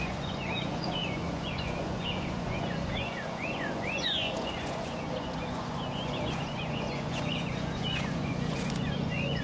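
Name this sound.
birds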